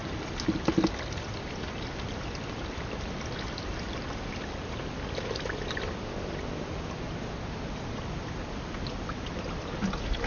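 One-to-one sugar syrup pouring in a steady stream into a beehive's division board feeder, with a couple of soft knocks from handling the jug or hive.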